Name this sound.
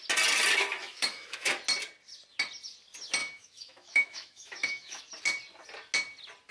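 digging tool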